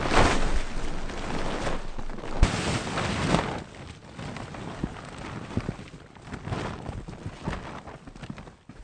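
Snow-laden nylon tent fabric rustling and crunching as it is handled. The sound is loudest in two stretches during the first few seconds, then fades to faint scattered rustles.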